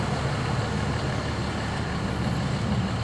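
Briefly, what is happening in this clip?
Steady motor-vehicle running noise.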